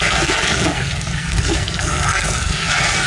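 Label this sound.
river water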